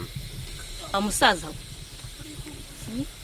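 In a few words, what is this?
voice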